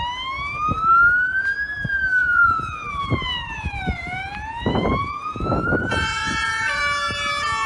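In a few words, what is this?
siren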